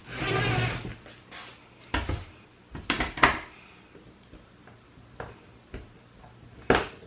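A small electric drill runs briefly, a short whir about half a second in. Then come several sharp clicks and knocks as metal hand tools are handled and set against the plastic breaker case. The loudest knock is near the end.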